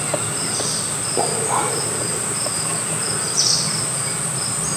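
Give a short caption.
Forest insect chorus.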